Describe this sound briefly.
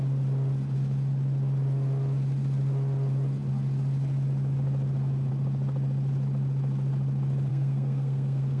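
Light helicopter in flight heard from inside the cabin: the engine and rotor drone as one loud, steady low hum that stays constant throughout.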